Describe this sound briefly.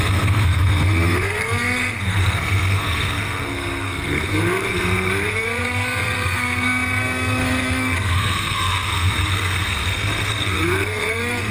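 Racing quad's engine heard from an onboard camera, repeatedly revving up in rising sweeps through the gears and dropping back for corners, with a stretch held at high revs along a straight. A steady rush of wind runs underneath.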